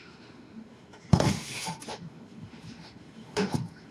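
Knife and utensil sounds from a zucchini being cut and hollowed out: a sharp knock about a second in, followed by a short scrape, and a second, shorter knock near the end.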